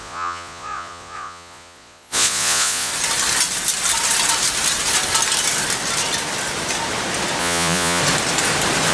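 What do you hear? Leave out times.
Outdoor ambience with a steady hiss of wind in the trees.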